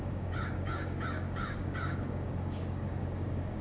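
A bird calling: five short calls in quick succession, about three a second, in the first two seconds, over a steady low hum.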